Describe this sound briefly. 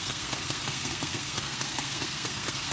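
Small gasoline engines of several railway motorcars (speeders) running with a rapid, even putter as the cars move off along the track.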